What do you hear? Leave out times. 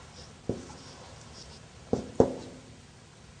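Marker pen knocking and drawing against a whiteboard while writing: about six short, sharp taps at uneven spacing, some in quick pairs and threes.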